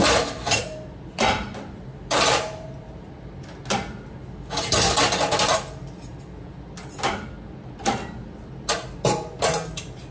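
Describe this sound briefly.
Dishes, glasses and cutlery clinking and clattering in a run of separate knocks as a dishwasher is unloaded.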